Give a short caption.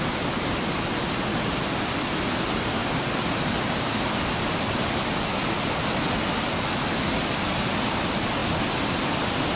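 Waterfall rapids tumbling over rocks: a steady, unbroken rushing of water.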